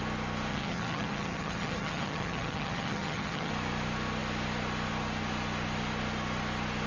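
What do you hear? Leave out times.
Honda EB6500X generator's single-cylinder GX390 engine running steadily.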